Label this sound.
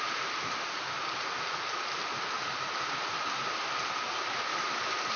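rain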